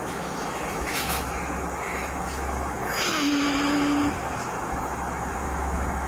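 Mostly quiet, with one breathy sigh about three seconds in that ends in a short held hum of about a second.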